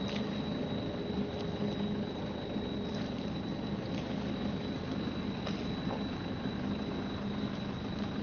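Sailboat's inboard engine running steadily as the boat motors with its sails furled, with a thin steady high whine over the engine noise.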